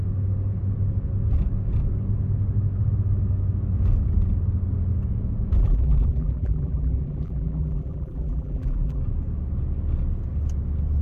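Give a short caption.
Car driving at expressway speed on a concrete road, heard from inside the cabin: a steady low rumble of road and tyre noise, with scattered light clicks.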